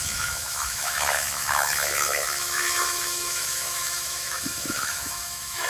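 SAB 700-size radio-controlled helicopter coming down to land: steady rotor whoosh with the motor's whine, getting louder near the end as it settles onto the grass.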